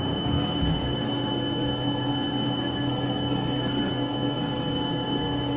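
Cabin noise inside an Embraer ERJ-145 climbing out just after liftoff: its twin rear-mounted Rolls-Royce AE 3007 turbofans run steadily at high power, a constant rushing noise with a steady high whine and a low drone.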